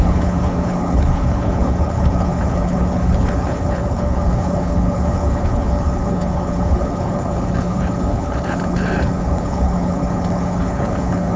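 Jet airliner's engines at takeoff power heard from inside the cabin: a loud, steady drone with a constant hum, over a low, uneven rumble.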